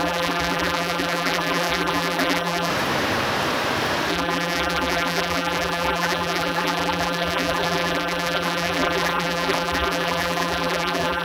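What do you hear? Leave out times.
Heavy thunderstorm downpour: rain falling steadily as a dense, even hiss with no let-up.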